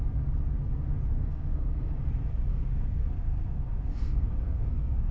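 Old Ford truck driving, its engine and road noise making a steady low rumble heard from inside the cab, on a test drive after a fresh oil change with the truck running without trouble.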